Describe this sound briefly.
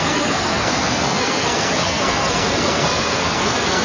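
Waterfall pouring into a rocky pool.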